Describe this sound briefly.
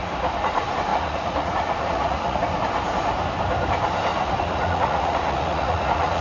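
Train running on steel rails: a continuous rumble of wheels on track that grows gradually louder.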